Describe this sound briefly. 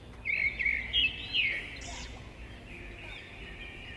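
Small birds chirping.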